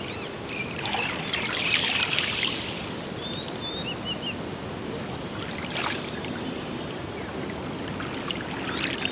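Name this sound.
lapping water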